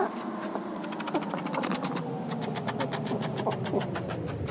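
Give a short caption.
A grooming brush being drawn through a Chow Chow's thick double coat.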